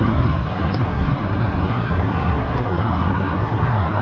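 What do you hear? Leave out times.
Steady roadside rumble of highway traffic.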